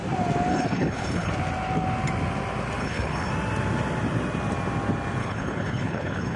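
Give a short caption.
Hindustan wheel loader's diesel engine running under load as the bucket digs into a pile, lifts and tips, with a whine that shifts in pitch.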